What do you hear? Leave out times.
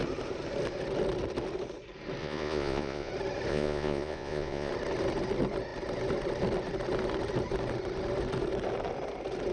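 Carrera RC Big Rock monster truck's electric motor and gearbox whining steadily as it drives over grass and rough asphalt, heard from a camera mounted on the truck.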